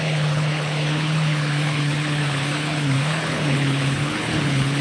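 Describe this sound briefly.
A roll-caged Toyota off-road 4x4's engine is held at steady high revs as it climbs a steep muddy slope under load.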